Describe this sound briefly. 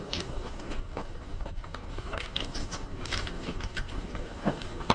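A person eating close to the microphone: repeated biting and chewing, with wet mouth clicks and crunches coming in quick, irregular succession.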